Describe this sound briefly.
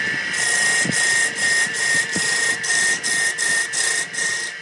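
Wood lathe turning a tiered wooden fruit dish while a hand-held turning tool scrapes and cuts into the spinning wood in repeated strokes, throwing shavings, over a steady high whine.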